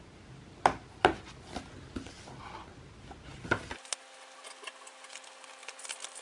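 Light handling sounds on a wooden desk: a few sharp clicks and knocks, the loudest about half a second in, then faint paper rustling and small ticks as notebook pages are turned, over quiet room tone.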